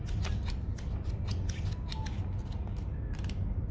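Pages of a small paper user manual being flipped by hand: a run of quick, irregular paper flicks and rustles, a few a second.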